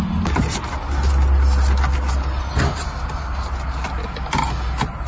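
Plastic dash trim on a Ford F-150 being pried loose: a few sharp clicks as the side cover's clips give, over a steady low rumble.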